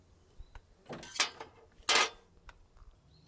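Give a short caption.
ZIMA, a carbonated drink, poured from a can into a glass of frozen fruit pieces.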